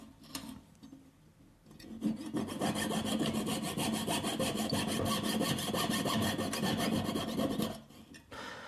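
Jeweller's piercing saw cutting through 1 mm silver wire held on a wooden bench peg: a fast, even run of short back-and-forth strokes that starts about two seconds in and stops about a second before the end, as the saw cuts a jump ring free from the wire.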